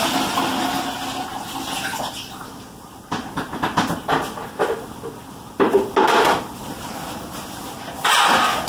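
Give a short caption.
Electric drill with a paddle mixer stirring a stiff batch of Quikrete concrete mix in a bucket.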